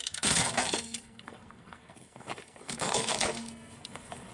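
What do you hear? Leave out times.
A car tyre rolling over and crushing small objects, red jelly and a small toy car among them.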